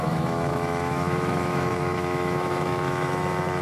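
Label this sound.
motorcycle engine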